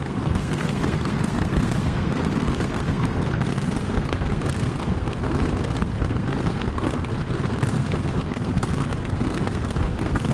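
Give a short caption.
A large fireworks display going off in a dense, continuous barrage: many overlapping bangs and crackles over a deep rumble.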